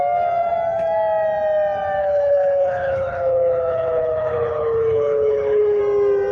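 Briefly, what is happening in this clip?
Outdoor tsunami warning siren wailing.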